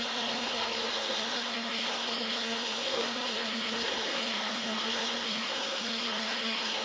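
Craftsman 14-inch band saw, driven by a variable-speed servo motor, cutting through a wooden block with a 1/4-inch hook-tooth wood blade: a steady running and cutting noise with a constant hum.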